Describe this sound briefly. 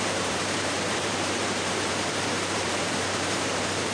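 Maria Cristina Falls: a loud, steady rush of falling and churning white water.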